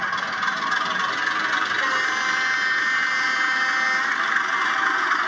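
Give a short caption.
H0-scale model train, a class 749 'Bardotka' diesel locomotive pulling coaches, running toward the camera and past it with a steady mechanical running sound.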